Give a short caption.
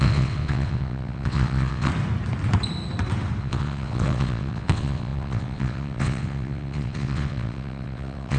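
Basketball dribbled on a hardwood gym floor, repeated bounces.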